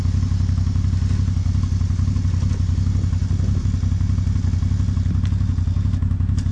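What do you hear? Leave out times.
Quad bike engine running steadily.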